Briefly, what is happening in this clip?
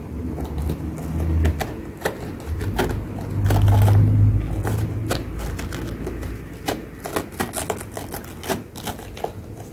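Small knife cutting around the stem of a raw green bell pepper, with quiet crisp crackles and snaps of the pepper flesh as the core is worked loose and pulled out.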